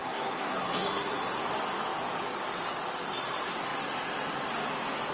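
Steady road and engine noise of a car, heard from inside the cabin.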